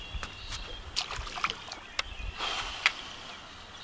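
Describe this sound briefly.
Open-water ambience from a small aluminium boat: faint bird calls, water lapping and splashing, and a few sharp knocks.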